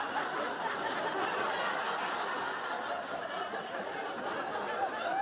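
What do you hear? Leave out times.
Studio audience laughing steadily.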